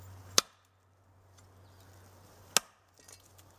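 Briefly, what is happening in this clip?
Baryonyx machete chopping into a standing wooden stump in light, even swings.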